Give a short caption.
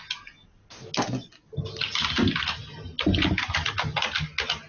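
Typing on a computer keyboard.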